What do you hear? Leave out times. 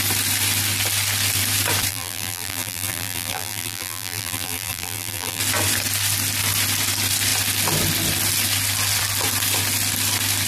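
Cooked rice frying in hot oil in a nonstick frying pan, sizzling steadily while wooden chopsticks stir it and break up the grains, with scattered light clicks of the chopsticks against the pan. A steady low hum runs underneath.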